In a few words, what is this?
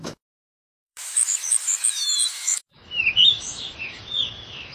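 hail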